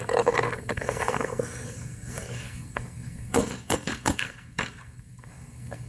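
Paintball marker firing three quick shots about a third of a second apart, a little past halfway through, followed by a fainter pop. Softer rustling handling noise comes before the shots.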